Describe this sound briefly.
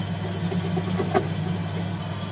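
Electric power-tool motor running with a steady hum.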